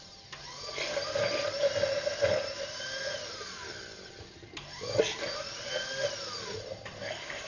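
Stainless-steel countertop blender running, puréeing a thick green herb-and-anchovy sauce. Its motor cuts out briefly a little before five seconds and then starts again.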